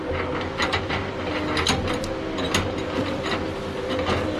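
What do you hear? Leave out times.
Diesel engine of a heavy logging machine running steadily, with frequent sharp clanks and knocks over it.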